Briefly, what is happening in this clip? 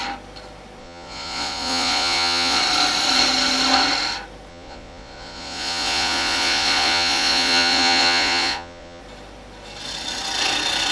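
A 1-inch high-speed-steel spindle roughing gouge cutting a spindle blank spinning on a wood lathe, shaping it into a cone.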